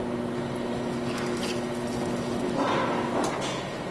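American Beauty resistance soldering unit humming steadily while current heats a copper cable lug between its carbon electrodes, with a few faint crackles. The hum cuts off with a short knock about three seconds in as the current is switched off and the joint is done.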